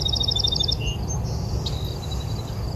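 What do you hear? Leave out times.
Outdoor nature ambience: an insect trill pulsing steadily throughout, with several short bird calls, over a steady low rumble.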